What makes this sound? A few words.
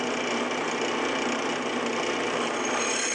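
drill press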